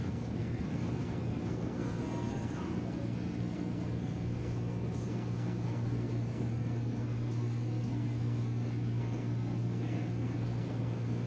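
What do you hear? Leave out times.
Ex-JR East 205 series electric commuter train heard from inside the car while running: a steady, loud low hum under a continuous haze of running noise.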